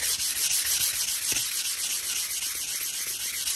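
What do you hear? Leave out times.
Sandpaper rubbed quickly back and forth by hand along the steel blade of an old P.S. & W. Co. drawknife.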